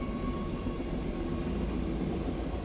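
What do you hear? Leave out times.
Freight train of covered hopper cars passing on the rails, with a steady rumble of wheels on track and a few sharp clicks.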